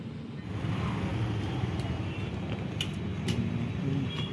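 Steady motor-vehicle and traffic noise that grows louder about a second in, with two sharp clicks half a second apart about three seconds in.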